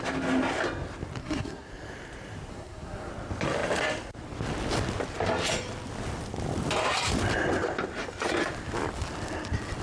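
Galvanized sheet-metal nest box parts and plastic pieces being handled and set into place on a concrete floor: clanks, light rattles and knocks that come and go several times.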